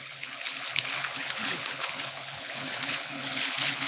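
A disturbed honeybee colony humming steadily, along with a steady hiss and the crackle of leaves and twigs being pushed through, while the nest is being smoked.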